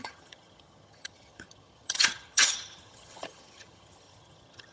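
Charging handle of an AR-style rifle fitted with a can launcher being pulled back and let go: two sharp metallic clacks about half a second apart, readying the rifle to launch a can.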